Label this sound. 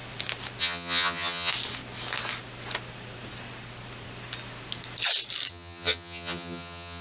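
masking tape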